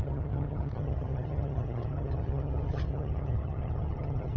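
Fishing boat's engine idling, a steady low drone, with two short sharp clicks about one and three seconds in.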